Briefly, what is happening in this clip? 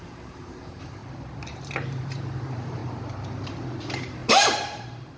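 Pneumatic wrench on a shop air line running in about seven short bursts, each spinning up and winding down, as it backs out the bolts holding the extension housing on a Chevrolet 4L60-E automatic transmission.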